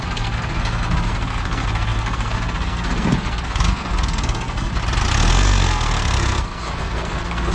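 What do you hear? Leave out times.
Diesel tractor engines, an Eicher 551 and a Mahindra, working hard under heavy load in a double-hitched pull.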